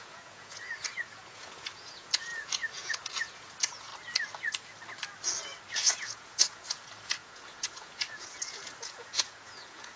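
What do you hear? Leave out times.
Close-up eating sounds of grilled duck: wet chewing and lip-smacking clicks, with crackly tearing of the roasted skin and meat by hand and a couple of sharper snaps. Chickens cluck and birds call in the background.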